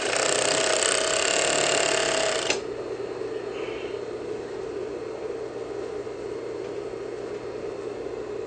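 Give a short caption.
Industrial five-thread overlock machine sewing a ribbed hem onto a sweatshirt in short bursts of stitching.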